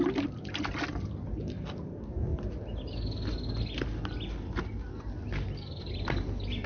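A sharp splash and knock at the start as a fish is put into a plastic bucket of water. Later come two faint, thin, high bird calls, and two sharp ticks near the end.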